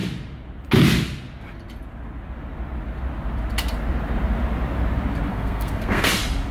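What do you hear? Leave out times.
Spanish 1892 regulation revolver firing .32-20 Winchester cartridges: about five sharp single shots, each with a short echo.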